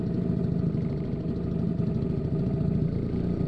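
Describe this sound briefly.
Small boat's outboard motor running steadily at low trolling speed.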